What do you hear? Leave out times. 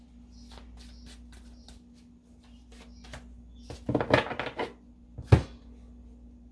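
Deck of tarot cards being shuffled by hand.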